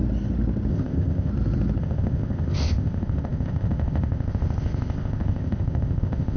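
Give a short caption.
Can-Am XMR 1000 ATV's V-twin engine running steadily while riding, its revs rising and falling a few times.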